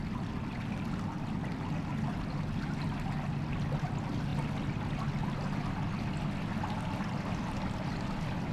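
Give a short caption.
Water welling up from the centre of a shallow floor basin and spreading across it.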